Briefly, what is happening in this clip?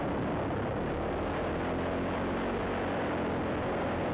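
Engine of an off-road vehicle being ridden.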